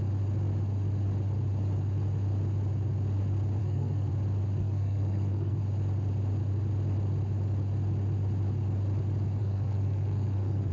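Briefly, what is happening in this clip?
ATR turboprop airliner's engines and propellers heard from inside the cabin during the climb after take-off: a loud, steady drone with a strong low hum that does not change.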